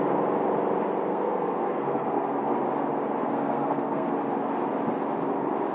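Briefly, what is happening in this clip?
2024 Ford Mustang GT California Special's 5.0-litre V8 exhaust at a steady cruise, running evenly.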